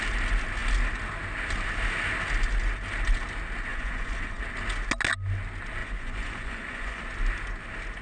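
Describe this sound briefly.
Giant Glory downhill mountain bike riding a dirt singletrack, heard through a helmet-mounted GoPro: steady wind and tyre rumble with the bike rattling over the ground.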